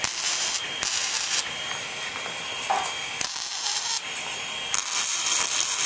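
MIG welding arc laying short tack welds: about five separate bursts of crackling hiss, each under a second or so. The arc sputters over paint left on the steel.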